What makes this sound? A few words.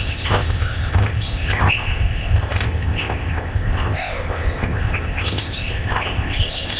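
birds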